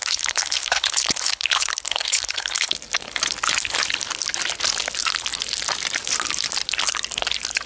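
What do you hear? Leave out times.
Paper cutouts being handled and pressed against grid paper: continuous crinkling and rustling of paper with many small crackles.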